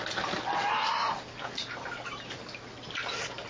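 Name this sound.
water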